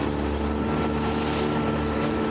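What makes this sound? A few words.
outboard motor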